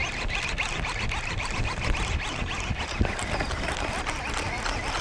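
Tall grass and weeds rustling and brushing as someone moves through them, with one sharp knock about three seconds in.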